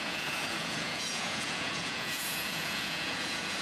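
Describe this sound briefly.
Freight train cars rolling past with the steady rumble of wheels on rail.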